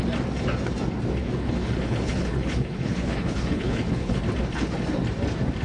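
Passenger train rolling along at speed: a steady low rumble of wheels on the rails, heard from inside the coach, with faint clicks through it.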